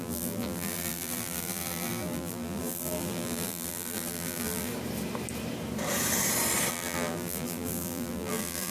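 Sharpie permanent marker drawn across paper in several long, faint strokes, each rub lasting up to about a second, as straight lines are ruled freehand.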